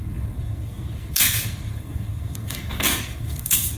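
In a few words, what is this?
floor slap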